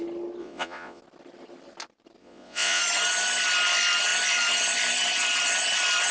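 Belt sander, mounted upright in a stand, running steadily with a thin whine while a small wooden piece is pressed against its moving belt. It starts abruptly about two and a half seconds in, after a few faint clicks from small wooden pieces being handled.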